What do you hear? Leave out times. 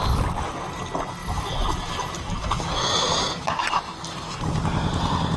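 A hooked sea bass splashing and thrashing in shallow water as it is drawn ashore onto pebbles.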